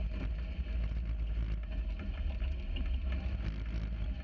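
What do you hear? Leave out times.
Sand rail engine running steadily as the buggy drives across the dunes, with heavy low rumble from the ride and the wind.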